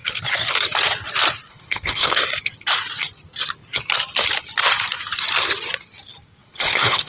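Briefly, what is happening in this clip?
Durian branches and leaves rustling and crunching in irregular bursts as twigs are cut out with pole-mounted pruning shears.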